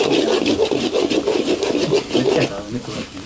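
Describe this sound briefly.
Egg 65 pieces sizzling in a metal kadai while a perforated metal ladle stirs and tosses them, scraping and clicking against the pan.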